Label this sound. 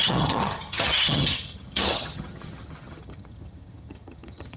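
rustling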